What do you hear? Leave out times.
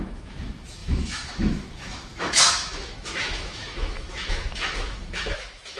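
Cardboard boxes and packing being handled: a string of irregular soft knocks and scraping rustles.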